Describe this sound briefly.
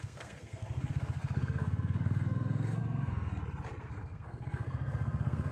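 Motorcycle engine pulling away and speeding up.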